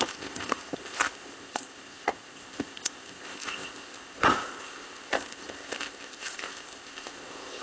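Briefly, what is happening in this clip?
A knife being batoned through a beech branch.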